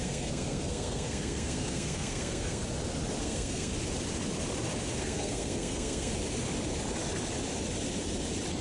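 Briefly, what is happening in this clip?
Steady rushing roar of waterfalls pouring into a lake, heard close up, with wind on the microphone.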